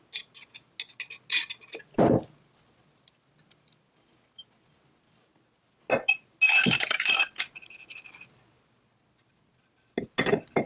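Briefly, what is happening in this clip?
Metal lathe parts handled and fitted by hand: the steel back-gear shaft with its gears set into the cast-iron headstock, making scattered clinks, rattles and a few sharper knocks as the pieces meet and are set down.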